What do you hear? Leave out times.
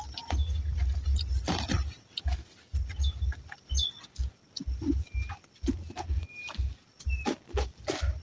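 Hand hoe scraping and chopping loose soil back into a planting hole around a banana sucker, as irregular knocks and scrapes.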